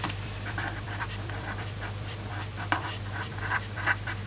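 Pen writing on planner paper: a run of faint, quick scratching strokes. A page of the planner insert is turned right at the start.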